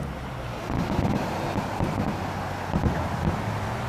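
Starmine fireworks barrage: a rapid, irregular string of about a dozen sharp bangs, some in quick clusters of two or three, as shells are launched and burst.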